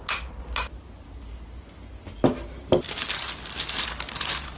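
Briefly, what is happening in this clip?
Kitchen handling sounds of kimchi making. First a metal spoon clinks sharply several times against a bowl.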